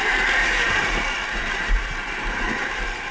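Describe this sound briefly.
2012 Zero MX electric dirt bike being ridden over rough, rutted dirt: tyres scraping and crunching on soil and rock, with knocks and rattles from the chassis. The electric motor's whine rises and falls with speed.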